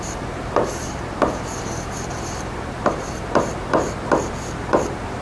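Pen writing on an interactive touchscreen board: a string of light, irregular taps as the tip strikes the glass, about eight of them, with faint scraping strokes in between.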